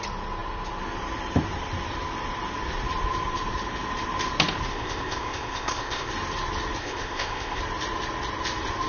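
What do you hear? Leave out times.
Steady mechanical hum and hiss with a thin, steady whine, broken by a few light clicks and one short hiss.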